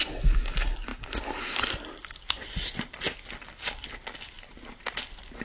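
Close-miked eating of spiced chicken-and-rice kabsa: a metal spoon scoops from a glass plate, then a mouthful is chewed with many short wet clicks and smacks. There is a heavier low thump about half a second in.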